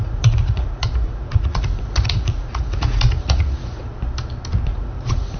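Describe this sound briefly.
Typing on a computer keyboard: quiet, irregular key clicks with short pauses between runs of keystrokes, over a low steady hum.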